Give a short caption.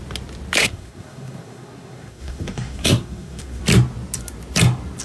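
Slime being pressed and squeezed by hand.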